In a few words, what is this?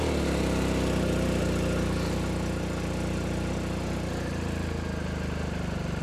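motorcycle engine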